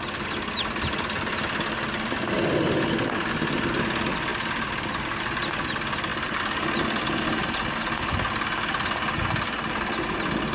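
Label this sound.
tractor engine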